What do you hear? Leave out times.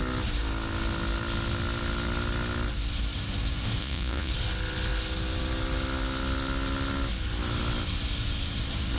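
Honda CRF250L's single-cylinder engine at road speed under heavy wind noise on the microphone, its note rising and dropping back several times.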